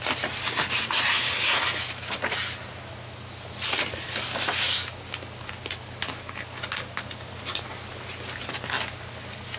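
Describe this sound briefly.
Paper pages of a spiral-bound journal being turned and smoothed flat by hand: a series of irregular papery swishes and rustles with small ticks and taps between them, over a faint steady low hum.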